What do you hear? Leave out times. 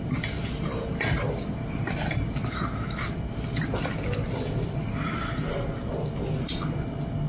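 A person slurping spicy mixed noodles.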